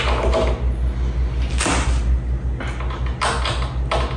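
A few short knocks and clicks from bookcase hardware and parts being handled by hand on the floor, with one sharper click about one and a half seconds in and a quick cluster near the end.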